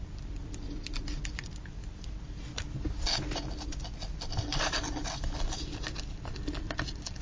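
Close-up handling noises of a small pouch battery being worked with double-sided tape: fingers rubbing and scratching on the tape and foil, with irregular light clicks and taps of plastic as it is pressed into a plastic case near the end.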